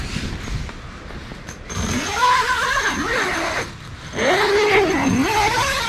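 Zipper on a rooftop tent's mesh panel being pulled in two long strokes, each a rasp that rises and then falls in pitch.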